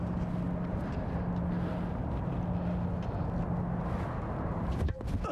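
A steady motor drone with a constant low hum. It breaks off about four and a half seconds in.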